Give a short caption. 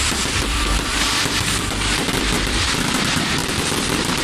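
Fireworks display: a dense, continuous volley of bangs and crackling from bursting aerial shells and crackle stars, with no let-up.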